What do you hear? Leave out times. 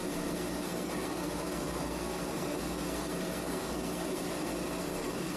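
Steady room background.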